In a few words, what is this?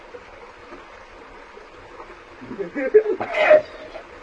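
retching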